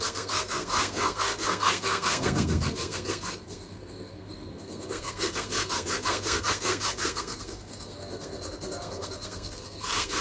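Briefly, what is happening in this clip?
Graphite pencil shading on drawing paper: quick back-and-forth strokes of the lead rubbing the paper, stopping briefly a few times.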